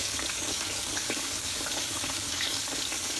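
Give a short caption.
Boneless milkfish (bangus) deep-frying in hot oil in a pan: a steady sizzle with many small scattered crackles.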